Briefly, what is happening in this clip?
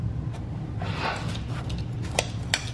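Metal spoon scooping shaved ice into a glass bowl: several sharp clinks of the spoon against the bowls.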